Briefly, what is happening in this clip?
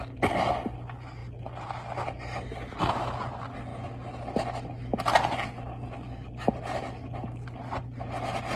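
Hands pressing and rolling biscuit-dough-wrapped hot dogs in dry panko breadcrumbs in a shallow pan: irregular crunching and scraping.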